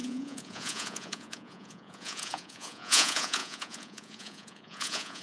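Level crossing barrier mechanism humming steadily, stopping just under half a second in as the raised boom reaches the top. Then come a few short rustling knocks, the loudest about three seconds in.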